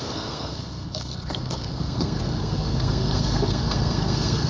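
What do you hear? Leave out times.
Motorboat running over open sea: a steady low engine drone with rushing water and wind, growing steadily louder.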